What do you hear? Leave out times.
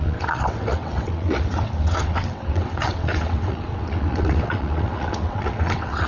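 A person biting into and chewing a toasted Reuben sandwich, with frequent short crunches of the toasted bread throughout.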